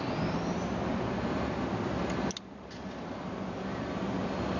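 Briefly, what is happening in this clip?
1995 Honda GL1500 Gold Wing's flat-six engine idling steadily.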